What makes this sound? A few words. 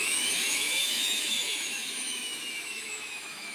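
mixer grinder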